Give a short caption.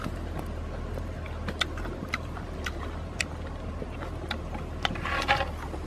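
Small fire of dry twigs crackling, with irregular sharp pops.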